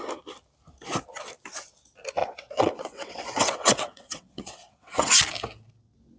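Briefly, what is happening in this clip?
A cardboard toy box being opened by hand and a clear plastic toy train slid out of it.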